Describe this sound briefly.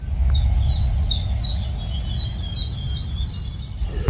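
Songbirds singing.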